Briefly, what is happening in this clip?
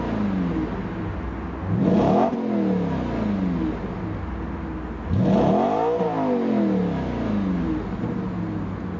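Audi RS5's stock sports exhaust at idle, blipped several times. Each rev rises and falls back quickly, the last one held a little longer.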